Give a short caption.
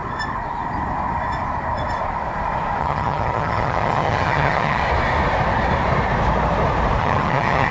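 Wind rushing over the microphone, with tyre rumble, while riding a bicycle at speed.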